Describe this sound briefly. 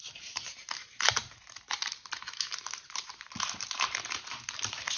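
Foil wrapper of a Pokémon TCG Obsidian Flames booster pack being torn open and crinkled, a dense run of quick crackles and rustles.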